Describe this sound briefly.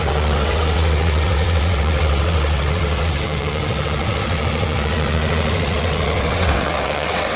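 John Deere 2955 tractor's six-cylinder diesel engine running, mostly at idle.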